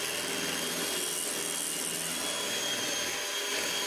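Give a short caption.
Electric mixer running steadily, its motor giving a continuous whine, as it beats carrot cake batter.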